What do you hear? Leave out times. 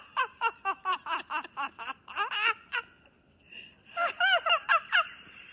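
A person laughing hard in fast, high-pitched bursts, in three fits with short breaks between them.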